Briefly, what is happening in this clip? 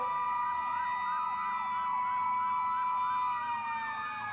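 Several fire engine sirens wailing at once, their pitches rising and falling slowly and overlapping.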